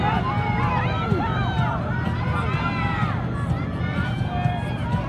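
Spectators at the trackside shouting and calling encouragement to the runners, several raised voices overlapping throughout.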